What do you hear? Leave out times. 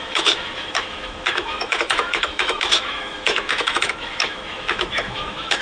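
Computer keyboard keys being typed at an uneven pace.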